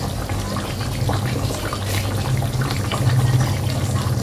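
Curry gravy with chicken wings simmering in a wok on a gas burner, with small scattered bubbling pops over a steady low hum.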